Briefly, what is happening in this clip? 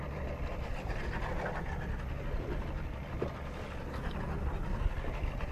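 Boat engine running steadily at low speed, a constant low hum under the wind and water noise.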